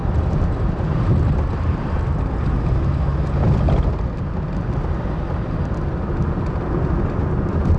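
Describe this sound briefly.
Car driving on a winding road: engine running under steady tyre and road noise, the engine note shifting up and down several times as the speed changes through the bends.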